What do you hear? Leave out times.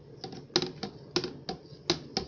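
A spoon stirring a drink in a pitcher, clacking against its sides.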